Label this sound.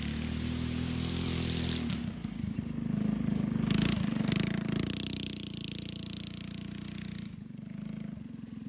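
go-kart engine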